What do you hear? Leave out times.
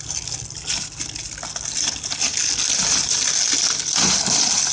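A clear plastic packaging bag crinkling and crackling in fits and starts as hands peel it off a phone flip case.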